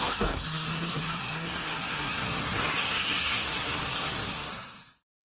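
Wind rushing over the microphone of a motorcycle riding at freeway speed, with the bike's engine heard as a steady low hum. There is a brief thump about half a second in, and the sound fades out about five seconds in.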